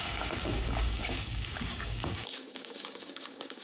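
Mutton and onions sizzling in hot oil in a steel pressure cooker, stirred with a wooden spatula that knocks against the pot. The sizzle is loudest at the start and fades, leaving only faint scattered clicks from about halfway.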